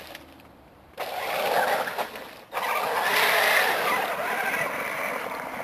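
Electric Traxxas E-Maxx RC monster truck driving through shallow swamp water, its motors running and tires churning and splashing the water. The noise starts about a second in, drops briefly, and comes back louder.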